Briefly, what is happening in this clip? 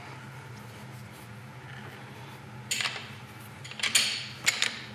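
Scattered metal clanks and clicks from a chuck key turning the jaw screws of a Mori Seiki engine lathe's four-jaw chuck and from steel tooling being handled on the machine.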